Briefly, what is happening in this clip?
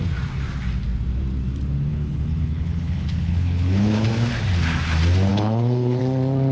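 Sedan's engine being driven hard around a cone course, revving up and easing off several times as it accelerates and slows for the turns.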